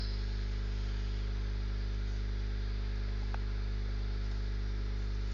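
Steady electrical mains hum with its stacked overtones under a faint even hiss, and one faint tick a little past halfway.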